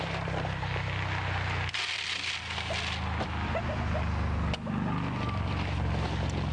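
Camera handling noise: scraping, rubbing and small knocks against the microphone over a steady low rumble that drops out briefly twice.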